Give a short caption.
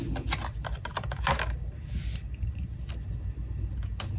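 Card stock being handled, slid and pressed down, giving scattered taps and paper rustles.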